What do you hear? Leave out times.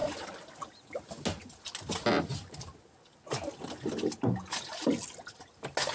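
Water splashing at the side of a small boat.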